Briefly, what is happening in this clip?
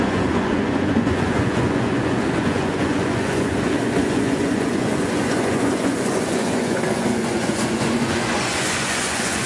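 A train running through the station.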